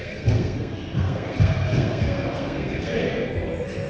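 Voices and several dull thumps on a badminton court, echoing in a large hall; the loudest thump comes about one and a half seconds in.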